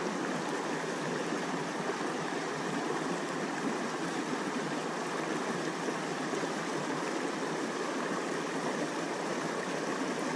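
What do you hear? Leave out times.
Shallow river rapids rushing steadily over rocks.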